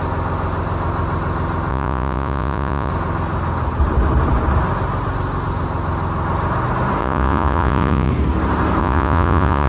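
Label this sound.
bus engine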